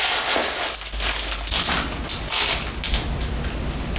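Crinkling of the plastic wrapper on a Little Debbie Cosmic Brownie as it is handled and opened, in irregular crackly bursts.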